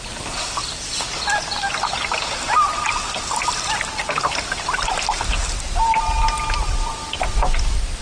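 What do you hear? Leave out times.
Canoe paddle strokes, with water splashing and dripping off the blade.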